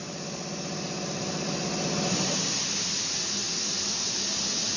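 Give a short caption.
CNC plasma cutter's torch hissing steadily as it cuts through 15 mm metal plate.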